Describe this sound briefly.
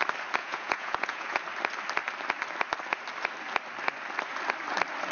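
Audience applauding in a sustained curtain-call ovation: dense, steady clapping.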